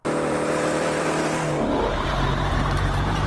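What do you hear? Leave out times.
Road vehicle engines in short clips that cut in and out abruptly.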